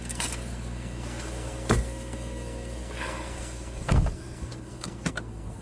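Subaru Legacy engine idling with a steady low hum, heard from inside the cabin, broken by two sharp knocks about one and a half and four seconds in and a few lighter clicks.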